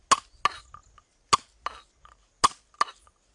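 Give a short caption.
Large knife chopping garlic on a wooden cutting board.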